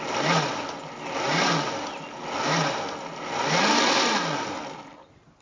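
Countertop blender pulsed on and off four times, its motor winding up and down with each pulse, the last pulse the longest, chopping parsley, garlic and oil into chimichurri. The short pulses keep the sauce coarse rather than smooth.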